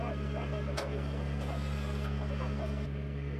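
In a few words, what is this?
howitzer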